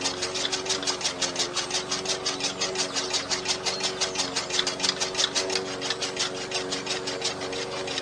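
Small electric motor driving a miniature model chaff cutter, running with a steady whine and an even, rapid clatter of about six to seven strokes a second as the blade chops green leaves.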